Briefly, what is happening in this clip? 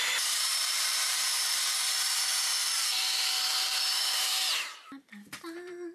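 Bondi Boost blowout brush, a hot-air styling brush, running loudly.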